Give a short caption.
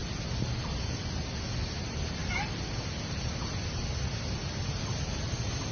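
A steady, high-pitched chorus of summer insects buzzing without pause, its pitch dipping slightly a couple of times.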